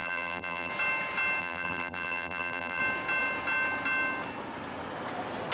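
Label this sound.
crossing bell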